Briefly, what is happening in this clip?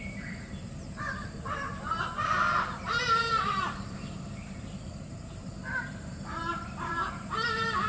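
A bird calling in two bouts of repeated notes.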